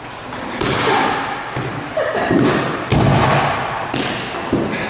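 Rubber dodgeballs slamming into the floor, walls and players in a gymnasium: three loud sharp thuds and several softer ones, each with a short echo off the hall.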